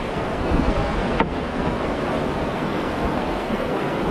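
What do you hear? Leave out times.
Whitewater of a river rapid rushing steadily around a kayak, with wind rumbling on the microphone.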